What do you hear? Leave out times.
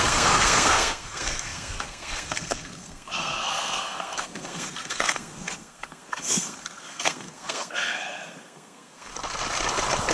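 Wind rushing over the camera microphone and skis scraping over packed snow during a fast downhill run.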